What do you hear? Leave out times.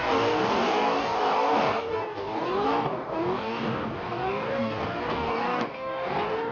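Two drift cars in a tandem run, their race engines revving up and down hard at high rpm over tire squeal.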